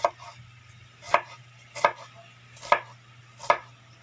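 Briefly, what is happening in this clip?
Kitchen knife chopping a red onion on a bamboo cutting board.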